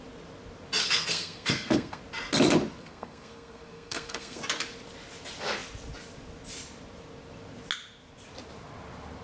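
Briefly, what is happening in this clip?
Hard parts being handled over a car's engine bay.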